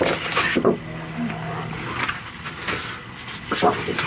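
Sheets of drawing paper being handled and lifted off a wooden picture frame: light rustling, with one sharp tap or snap about a second in and a few softer knocks near the end.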